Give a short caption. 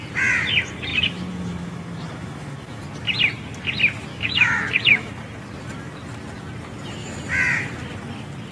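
Harsh bird calls over a faint outdoor background.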